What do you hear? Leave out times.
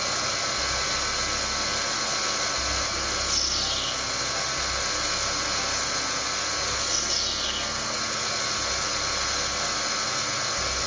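Proxxon PD 250/e mini lathe running and turning a silver steel shaft with a carbide insert tool, a steady machine whine with cutting noise.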